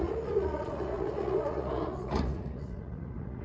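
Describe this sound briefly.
Otis elevator's sliding doors running along their track with a wavering hum from the door operator.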